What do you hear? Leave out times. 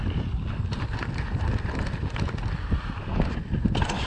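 Wind buffeting the action-camera microphone as a Kona Satori mountain bike descends dirt singletrack, its tyres rolling on the dirt and its chain and frame rattling over bumps.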